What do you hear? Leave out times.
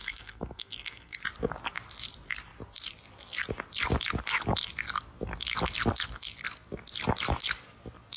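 Close-miked ASMR mouth sounds: quick wet clicks and sucking noises in a rapid, uneven stream, broken by a few short pauses.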